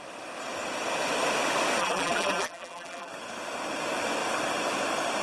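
River water rushing over a shallow rapid among rocks, a steady rushing sound. It builds up, drops suddenly about two and a half seconds in, then builds again.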